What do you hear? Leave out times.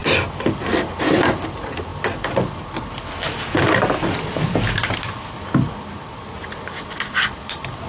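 Wooden jig parts and small hardware being handled and set down on a miter saw's metal table: scattered knocks and clicks.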